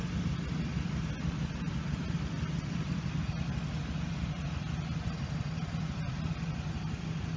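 A 2004 Chevrolet Express 3500's freshly installed replacement 6.0-litre LQ4 V8 idling steadily and running smoothly, heard from underneath the van.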